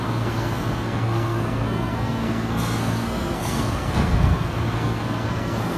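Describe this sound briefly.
Steady electric hum of a standing Tobu Tojo Line train's onboard equipment.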